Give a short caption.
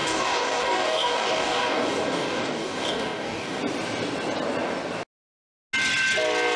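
A freight train of autorack cars rolling past over the rails.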